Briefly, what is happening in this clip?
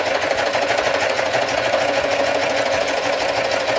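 Domestic sewing machine running at a steady, fast stitching rhythm, putting tacking stitches down the folded mitered corner of a quilt binding.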